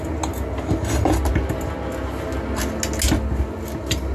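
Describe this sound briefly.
Metal tools and engine parts of a moped engine being handled on a wooden workbench: irregular metallic clinks, taps and knocks.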